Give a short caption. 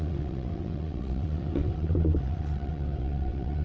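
Toronto subway train (TTC T1) pulling out of a station into the tunnel: a steady low rumble with a faint motor whine, and scattered clicks from the wheels over the track.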